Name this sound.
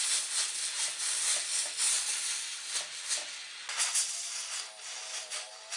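saw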